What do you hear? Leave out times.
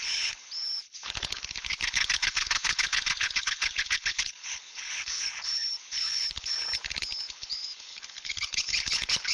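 Recorded edible-nest swiftlet calls, the kind played as a roosting lure: dense, rattling twitters made of many rapid clicks and chirrups.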